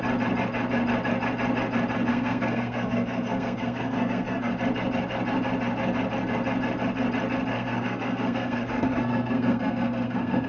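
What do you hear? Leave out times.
Bench-top mill-drill cutting dry into a cast iron Cat 3406 flywheel with an end mill.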